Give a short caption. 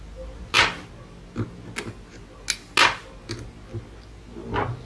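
Irregular sharp clicks and light knocks of steel pliers and small metal gears as the planet gears and planet carrier are picked out of a Bosch GSB 18V-EC cordless drill's planetary gearbox and the parts are set down.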